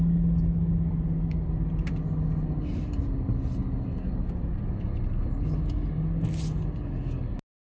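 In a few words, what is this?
car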